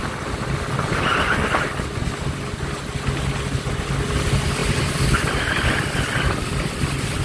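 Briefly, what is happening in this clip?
A boat's outboard motor running steadily, with wind on the microphone and water rushing past the hull.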